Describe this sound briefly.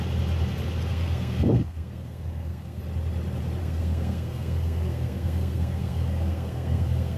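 An engine idling steadily with a low, evenly pulsing rumble.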